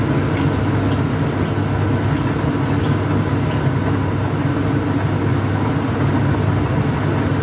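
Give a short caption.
A running kitchen appliance hums steadily and low, unchanging throughout.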